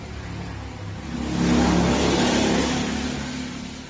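A road vehicle passing close by, its engine and tyre noise swelling to a peak in the middle and fading away near the end.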